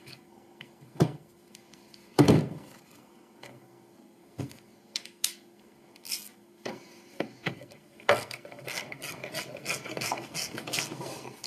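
Hand ratchet clicking rapidly as it runs down and snugs the nut holding the fan blade onto an electric cooling-fan motor shaft. Before that come a few separate knocks and clicks of the tool and parts, the loudest about two seconds in.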